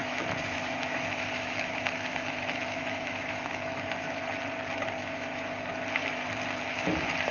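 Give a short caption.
Chopped onions and green chillies frying in hot oil in a nonstick pan, a steady sizzle, with a few light knocks of the slotted spatula against the pan as they are stirred.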